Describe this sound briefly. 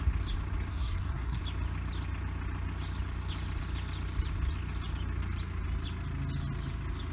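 Branson 5025C compact tractor's diesel engine running steadily as the tractor drives up, getting louder in two steps as it comes close.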